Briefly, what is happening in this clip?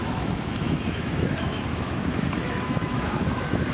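New York City subway train approaching on elevated track: a steady low rumble of wheels on rail, with a few sharp clicks along the way.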